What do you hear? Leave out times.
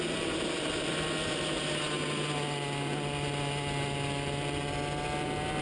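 Racing kart engine heard from on board, running at high revs under full throttle.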